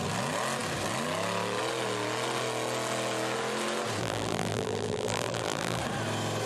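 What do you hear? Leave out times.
Rock bouncer buggy's engine revving hard while it climbs over rocks, the pitch repeatedly rising and falling.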